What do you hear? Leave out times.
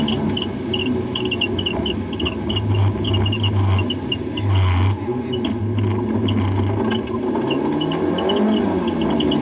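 MG ZR rally car's engine heard from inside the cabin, revving up and falling back again and again as it is driven through the gears. Underneath runs a steady hiss of water spray off the soaked stage.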